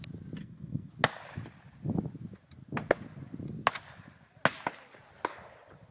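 Several sharp shotgun reports spread over a few seconds, the loudest about a second in with a short ringing tail, over gusty wind noise on the microphone.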